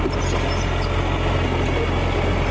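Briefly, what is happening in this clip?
Small crawler bulldozer's diesel engine running steadily under load as it pushes soil and rubble, with a few sharp clanks.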